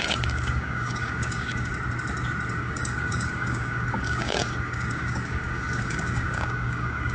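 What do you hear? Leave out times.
Pages of a CD album booklet being turned by hand.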